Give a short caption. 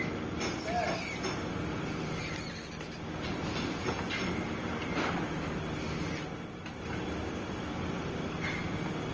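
Loud, steady drone of factory machinery with several low hum tones.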